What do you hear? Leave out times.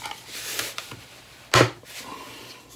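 Cardboard tube being opened by hand: scattered tearing, scraping and crinkling of cardboard and plastic wrap.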